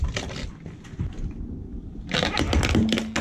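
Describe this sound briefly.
Toy model cars being crushed under a car tyre: bursts of crunching and sharp cracking as metal and plastic bodies break and snap, with dense clicking and short quieter pauses between passes.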